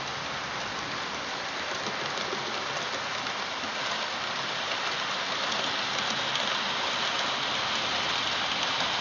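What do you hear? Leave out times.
OO gauge model trains running on the layout: a steady rolling hiss of wheels on track.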